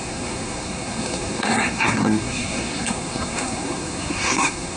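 A person chewing a mouthful of tteokbokki, with one sharp click about one and a half seconds in and a few softer clicks after it.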